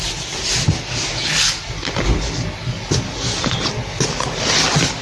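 Folded bed linen and towels being handled in a cardboard box: soft fabric rustling with scattered light taps and knocks, the loudest shortly before the end.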